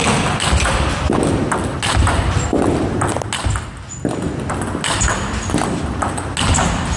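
Table tennis forehand topspin drill: the celluloid-type ball clicking sharply off the rubber bats and bouncing on the table, over and over at an uneven rally pace.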